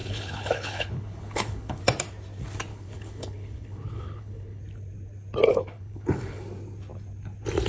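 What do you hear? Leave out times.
Chopsticks clicking and scraping against a bowl while eating.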